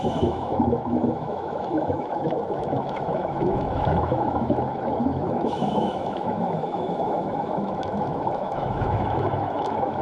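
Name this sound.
scuba bubbles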